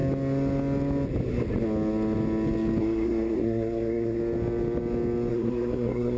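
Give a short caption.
Mazda RX-7 FC's 13B rotary engine at full throttle, heard from inside the stripped race car's cabin.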